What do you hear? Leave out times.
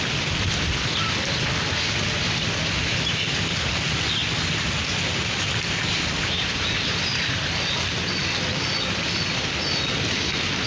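Steady high hiss.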